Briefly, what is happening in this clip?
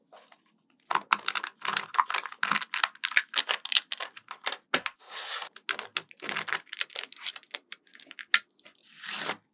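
Small magnetic balls clicking and rattling against one another in rapid runs of sharp clicks, broken by a few short pauses.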